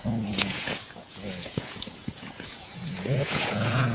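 Puppies growling low in play, one growl near the start and a longer one near the end, with a few short scuffing clicks between.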